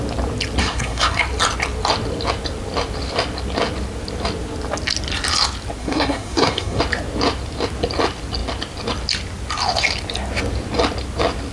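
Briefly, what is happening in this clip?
Close-miked crunching and chewing of a raw green vegetable from a lalapan platter, dipped in sambal. Crisp bites come repeatedly and irregularly throughout, with chewing between them.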